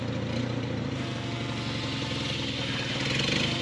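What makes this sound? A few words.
telehandler engine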